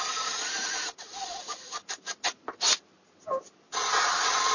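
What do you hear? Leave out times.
Cordless drill boring holes into an 18 mm MDF tabletop with a 6 mm wood bit.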